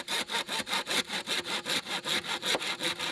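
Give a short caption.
Hand saw cutting through a green bamboo pole in quick back-and-forth strokes.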